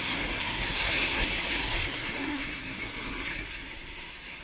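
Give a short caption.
Sport ATV engine running under load, its pitch rising and falling again and again as the throttle is worked, heard from the rider's helmet.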